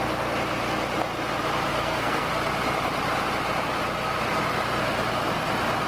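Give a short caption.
John Deere 4240 tractor's turbocharged six-cylinder diesel engine running at a steady, even speed as the tractor drives slowly.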